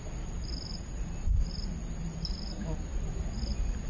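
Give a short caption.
Insects shrilling in steady high-pitched tones.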